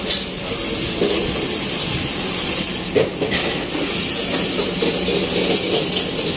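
Steady hissing noise of a hawker-stall cooking area, with a light clatter about two and a half seconds in.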